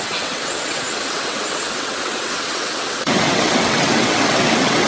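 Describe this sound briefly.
Steady rushing of a rocky mountain stream.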